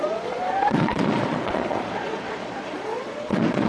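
Aerial fireworks bursting: sharp bangs in two clusters, about a second in and again about three and a half seconds in, with a rising whistle between them.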